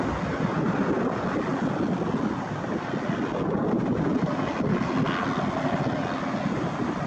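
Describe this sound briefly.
Bell 206-type light turbine helicopter flying overhead.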